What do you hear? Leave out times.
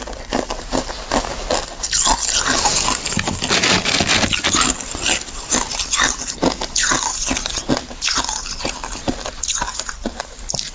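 Hard clear ice being bitten and chewed.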